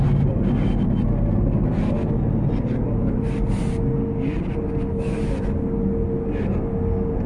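Steady low background hum and rumble with a faint steady tone, and scattered soft, hissy ticks.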